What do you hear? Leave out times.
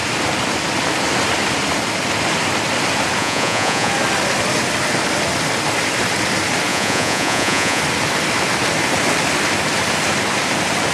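Steady rushing noise with no distinct events.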